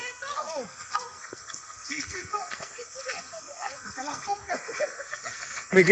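Several people's voices talking and calling out at a distance, faint and overlapping.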